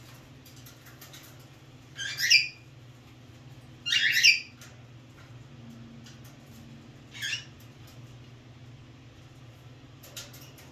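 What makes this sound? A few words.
cockatiel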